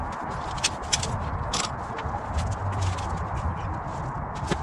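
Scattered light knocks and clicks of MDF panels being handled and a steel bar clamp being set and tightened across a joint, over steady low background noise.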